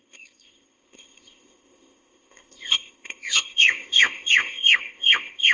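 Great myna nestlings begging in the nest: a run of about nine short calls, each sliding down in pitch, starting about two and a half seconds in and coming about three a second as they grow louder.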